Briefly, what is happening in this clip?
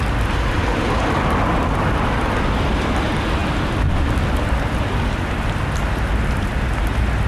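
Distant diesel-hydraulic freight locomotive and its wagons approaching, a steady noisy rumble that slowly grows louder as the train draws closer.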